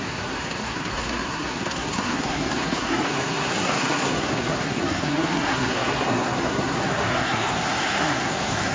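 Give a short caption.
Diesel farm tractors (a New Holland, a Massey Ferguson and a John Deere) driving past one after another, engines running steadily with tyre noise on the road.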